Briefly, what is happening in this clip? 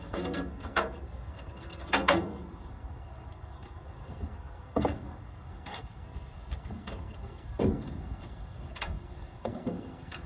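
Knocks, clunks and scrapes of a flat toe-board panel being handled and set into place against a car's body and frame.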